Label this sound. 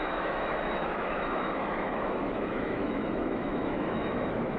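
jet engine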